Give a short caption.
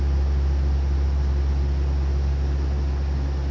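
Steady low hum and running noise inside an Okinawa Yui Rail monorail car. The car stands at a station.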